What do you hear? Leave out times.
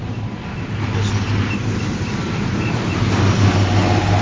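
Road traffic.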